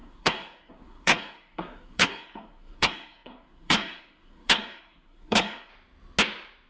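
Hammer blows on the particle board panel in a wooden table-top frame, a strong knock about once a second with lighter taps between, knocking the board loose from the frame where it is held with silicone.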